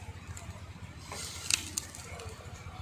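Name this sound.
rooster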